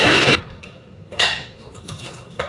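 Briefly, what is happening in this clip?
Kitchen blender running.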